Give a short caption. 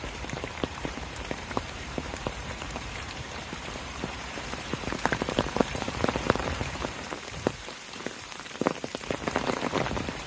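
Steady rain pattering on tree foliage and fallen autumn leaves.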